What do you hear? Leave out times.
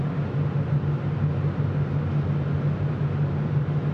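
Steady whirring hum of a biological safety cabinet's blower fan, even throughout, with a few faint clicks of labware.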